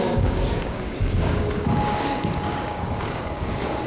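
Horse cantering on a sand arena surface: a few dull hoofbeat thuds in the first half, growing fainter later.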